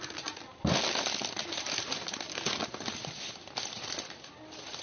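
Clear plastic packaging bags crinkling and rustling as they are pulled out and handled, with a sudden loud crackle a little under a second in.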